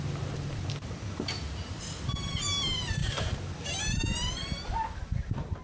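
Two drawn-out animal calls with several pitch lines, each about a second long and falling at the end, among a few short high chirps and dull thumps. The sound cuts off suddenly just before the end.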